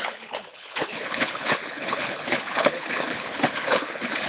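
Shallow muddy stream water splashing and sloshing as it is scooped and thrown with metal pots, many splashes in quick succession. A few sharp knocks come in the first second.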